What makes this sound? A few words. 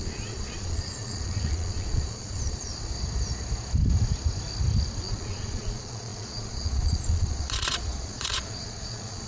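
camera shutter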